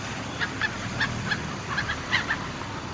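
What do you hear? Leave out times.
Seagulls calling again and again in short cries over the steady low rumble of a ferry's engine and churning wake.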